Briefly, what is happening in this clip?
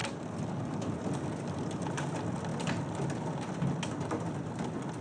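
Heavy rain and hail pelting a car's body, a dense hiss full of sharp ticks from hailstones striking.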